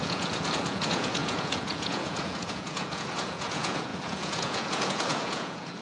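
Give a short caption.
Rocket engine noise from the Super Heavy booster's 33 Raptor engines firing at full thrust during ascent.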